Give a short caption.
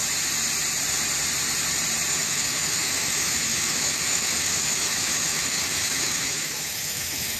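1998 Haas VF-0E CNC vertical mill running a program with its flood coolant on: a steady hiss of coolant spraying and splashing over the spindle and workpiece.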